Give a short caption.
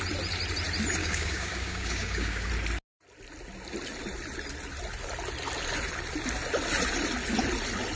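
A small, shallow stream flowing and trickling over stones, a steady wash of water noise.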